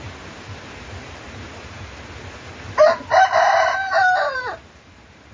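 Steady rain on forest foliage; about two and a half seconds in, a rooster crows once, a loud call just under two seconds long that rises at the start, holds, and falls in pitch at the end. Just after the crow the rain sound briefly dips quieter.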